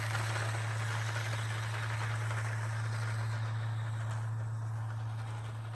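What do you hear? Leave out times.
Toy-grade New Bright RC Baja truck running on its original electric motor.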